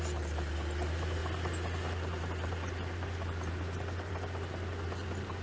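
Engine of a small earthmoving machine (mini bulldozer or mini dump truck) running steadily with a deep, even hum, with light scattered ticks and rattles over it.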